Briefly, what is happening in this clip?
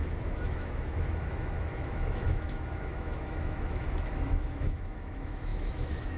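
Cabin noise of an Alexander Dennis Enviro400 MMC diesel double-decker bus travelling at speed: a steady low engine and road drone with tyre noise, and a faint high whine that comes and goes.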